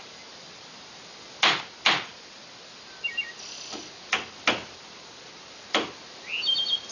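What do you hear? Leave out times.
Hammer tapping small wooden blocks into place along a timber brace. A few scattered knocks come first.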